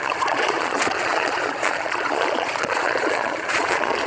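Shallow sea water sloshing and lapping close to the microphone: an even rushing hiss with many small splashes.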